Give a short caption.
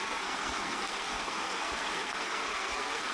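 Steady rushing of a flowing creek.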